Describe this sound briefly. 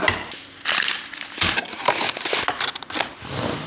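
Paper and cardboard packaging being handled: a quick, irregular run of crinkling, tearing and rustling, broken by taps and knocks.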